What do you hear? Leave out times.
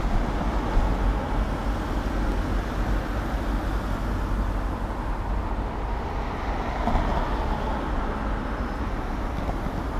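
Steady background road-traffic noise: a continuous low rumble and hiss with no single vehicle standing out.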